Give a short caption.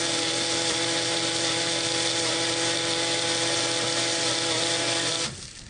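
Personal drink blender with an upside-down cup running steadily at one pitch, crushing ice with milk and chocolate chips.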